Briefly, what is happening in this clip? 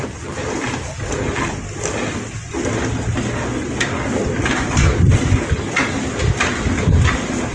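Cow being milked by hand.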